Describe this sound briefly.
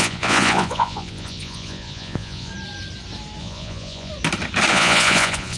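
Wet seashells, cockles and small clams, clattering together in a plastic basin of water as a hand scoops and stirs them.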